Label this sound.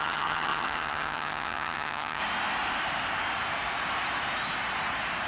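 crowd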